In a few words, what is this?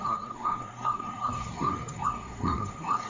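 bird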